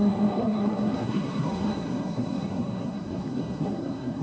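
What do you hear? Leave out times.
Rhaetian Railway electric train on the Bernina line.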